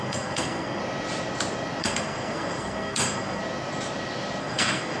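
HP laptop keyboard keys clicking as an IP address is typed into the browser: a few scattered keystrokes, the loudest about three seconds in and a softer, longer one near the end.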